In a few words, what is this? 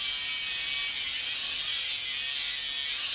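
power tool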